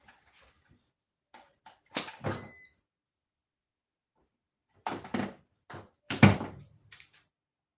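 Handling knocks and clunks on a workbench: a few sharp knocks about two seconds in, the first with a brief metallic ring, then a second cluster of heavier clunks a few seconds later, the loudest near the end of it.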